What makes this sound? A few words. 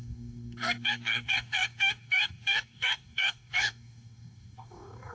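turkey call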